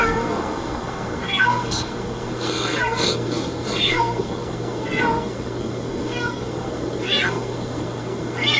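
Siamese cat meowing repeatedly: about eight short meows, a second or so apart.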